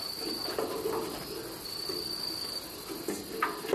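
Cricket trilling in a thin high tone, in stretches of about a second with pauses between, over faint handling noise. A single loud knock comes near the end as the diesel engine and crusher are handled.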